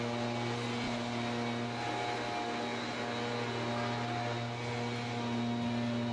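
A steady low machine hum, with a fainter higher tone above it, running unchanged.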